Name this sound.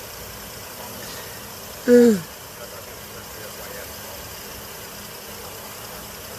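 car engine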